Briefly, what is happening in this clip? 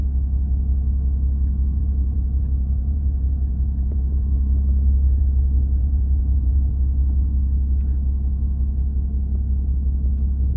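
A fishing boat's engine running with a steady low drone.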